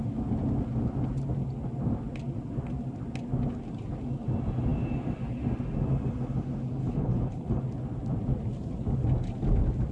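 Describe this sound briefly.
Car cabin road noise on a rough gravel and mud road.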